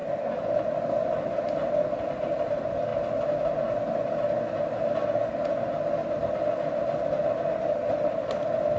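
A steady hum with one constant mid-pitched tone over a background hiss, and a single sharp click near the end.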